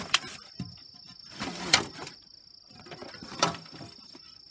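Canvas cover of a camper-trailer slide-out kitchen rustling as it is pulled back, and the hinged lids over the stove and sink lifted open, with three sharp clicks or knocks, the loudest about two seconds in. A steady high insect drone runs underneath.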